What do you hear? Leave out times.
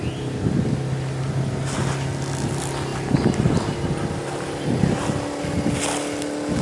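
Power convertible top of a 1959 Chevrolet Impala being raised.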